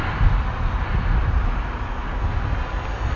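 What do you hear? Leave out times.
Brushless electric motor and propeller of a foam RC plane running up to launch power.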